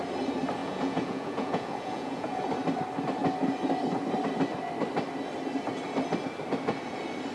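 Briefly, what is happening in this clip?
Steam train, a C57 locomotive hauling the SL Banetsu Monogatari coaches, passing close by over a level crossing.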